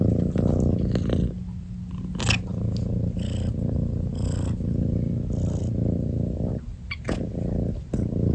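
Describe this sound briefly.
Domestic cat purring steadily at close range as its head is scratched.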